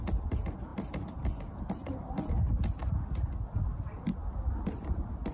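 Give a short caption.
Flat-head screwdriver turning the worm screw of a jubilee clip (worm-drive hose clip) to tighten it onto a rubber hose.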